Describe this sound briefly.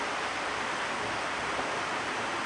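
Light rail car running, heard from inside the passenger cabin: a steady rushing of wheels and track noise.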